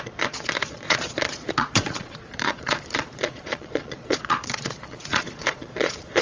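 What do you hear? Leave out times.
Close-miked crunching of a chunk of chalk being bitten and chewed.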